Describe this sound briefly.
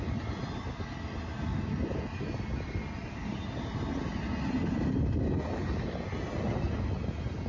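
Double-stack intermodal container train rolling past, steel wheels running over the rails with a steady rumble and faint high wheel squeal.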